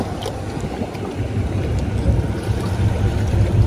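Wind noise rumbling on the microphone, stronger from about one and a half seconds in, over small waves lapping and splashing against the pier's boulders.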